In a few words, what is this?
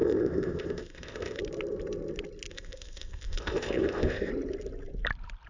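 snorkel breathing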